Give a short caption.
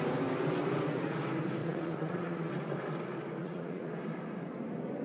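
Helicopter flying over, its rotor and engine sound fading steadily as it moves away.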